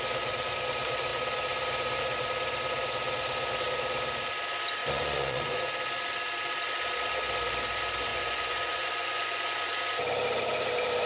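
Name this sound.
milling machine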